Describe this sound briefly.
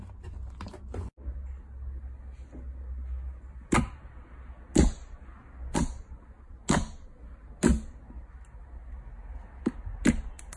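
Slime being kneaded and pressed by hand, squelching and crackling.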